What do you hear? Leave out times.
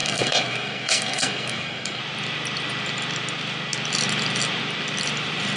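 Small hard objects being handled.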